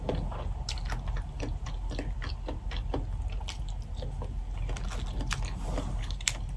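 A person chewing and biting into boiled crawfish, with many small, irregular wet clicks and crunches.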